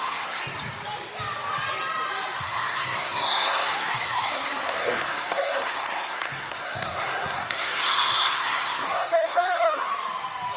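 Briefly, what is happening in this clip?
Indistinct chatter and calls of players and spectators echoing in a large gymnasium, with volleyballs bouncing on the court floor.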